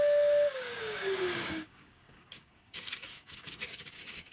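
Angle grinder running with a steady whine that starts falling in pitch about a second in as the motor spins down, then stops abruptly. After a short pause, a brush is swept repeatedly in quick rough strokes along the freshly chamfered drywall edge, brushing off gypsum dust.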